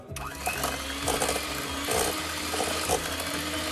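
Electric hand mixer switching on about a third of a second in, its motor whining up to speed and then running steadily, with repeated knocks as the beaters hit the banana chunks and the stainless steel bowl.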